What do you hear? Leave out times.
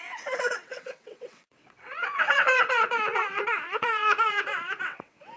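A high-pitched, wordless voice in quick wavering pulses.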